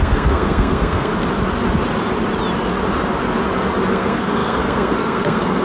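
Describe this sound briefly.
Honeybees buzzing steadily around an opened hive.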